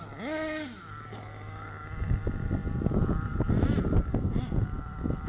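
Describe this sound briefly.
Radio-controlled car's motor revving in short bursts, its pitch rising and falling with each blip of throttle.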